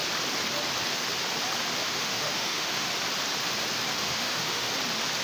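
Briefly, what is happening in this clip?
Shallow stream cascading over sloping rock slabs: a steady rushing and splashing of water.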